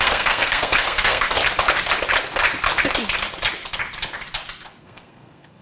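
Small audience applauding, the clapping thinning out and dying away about four and a half seconds in.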